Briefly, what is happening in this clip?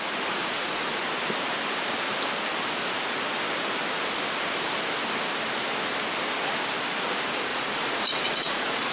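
Metal tent stakes being hammered into the ground.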